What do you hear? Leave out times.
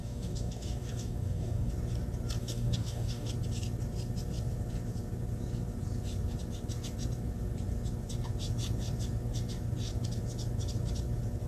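A metal embossing tool rubbed dry over metal HVAC duct tape in quick short strokes, pressing the tape around raised letters: a rapid scratching like a pencil writing, over a steady low hum.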